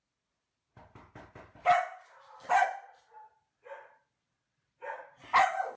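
Komondor barking five times in uneven succession, the first, second and last barks the loudest. A quick run of light taps comes just before the first bark.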